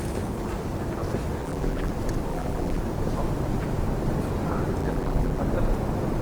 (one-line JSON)
{"title": "Berlin: Vermessungspunkt Friedel- / Pflügerstraße - Klangvermessung Kreuzkölln ::: 04.01.2012 ::: 01:50", "date": "2012-01-04 01:50:00", "latitude": "52.49", "longitude": "13.43", "altitude": "40", "timezone": "Europe/Berlin"}